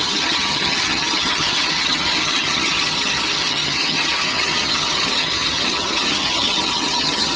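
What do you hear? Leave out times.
Band sawmill running idle, not cutting: a steady, even machine whine and hum from its motor and blade.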